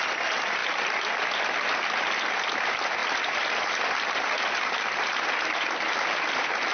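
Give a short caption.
A large crowd applauding steadily and without a break.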